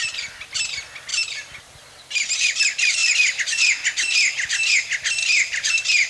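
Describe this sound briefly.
Grey francolin calling.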